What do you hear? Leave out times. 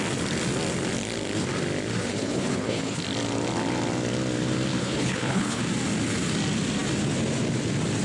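Several sidecar motocross outfits' motorcycle engines running at race speed together, loud and continuous, with their pitches rising and falling as the riders open and close the throttle.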